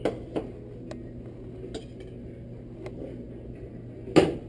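A metal spoon clinks a few times against a metal pressure-cooker pot as garlic is stirred in oil. Near the end the pot gives one loud knock as it is moved on the stove by its handles.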